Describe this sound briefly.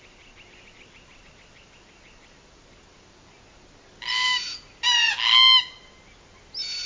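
Red-capped parrots giving short, rasping calls, about seven in all.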